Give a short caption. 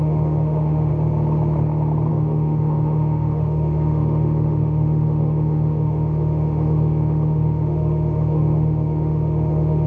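Outboard motor of an aluminium fishing boat running steadily at cruising speed: a constant engine drone, with the rush of water along the hull.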